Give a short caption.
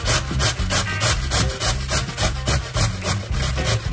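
Raw potato being grated on the coarse holes of a stainless steel box grater.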